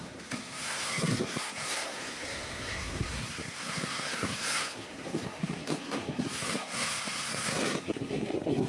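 Straight-edge screed rule being dragged across wet cement render to level it, scraping in repeated strokes of a second or two each.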